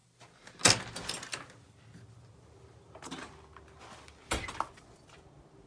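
A few irregular clunks and knocks with short rustling after them. The loudest comes about half a second in, and a sharp pair follows near the end.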